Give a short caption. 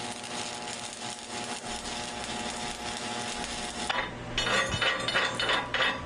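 Stick-welding arc on 7018 electrode, crackling and hissing steadily on a vertical uphill tee-joint pass at about 130 amps.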